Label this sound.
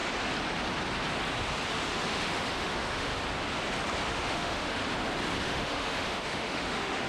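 rapids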